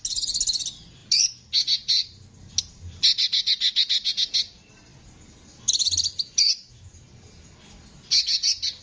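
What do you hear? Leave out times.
Male sunbird ('Konin' to Indonesian birdkeepers) singing vigorously in a harsh voice.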